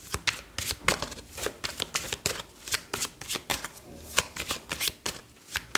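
A tarot deck being shuffled by hand: a quick, irregular run of crisp card snaps and riffles.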